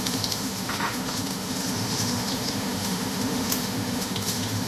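Diced pork and freshly added chopped garlic frying in hot coconut oil in a frying pan: a steady sizzle with scattered crackles and pops.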